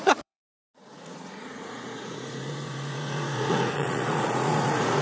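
Mahindra XUV500 SUV's engine running steadily at low revs, growing gradually louder as the vehicle approaches while crawling over dirt, after a brief cut to silence about half a second in.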